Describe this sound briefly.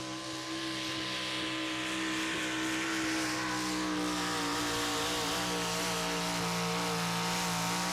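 Pulling pickup truck's engine at full throttle hauling a weight-transfer sled.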